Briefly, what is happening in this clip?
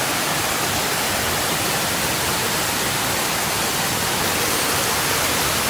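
Rushing water of a rocky rainforest stream tumbling over boulders and small cascades: a steady, unbroken rush.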